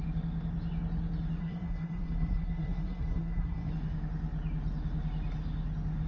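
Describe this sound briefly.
Chevy Silverado pickup's engine idling, a steady low hum heard from inside the cab.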